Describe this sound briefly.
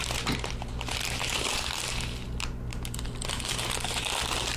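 Small clear plastic bags of diamond-painting drills crinkling as they are handled and squeezed.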